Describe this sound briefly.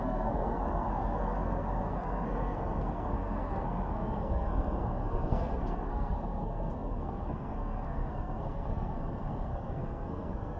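Steady road noise of a car being driven: a low rumble of tyres and engine.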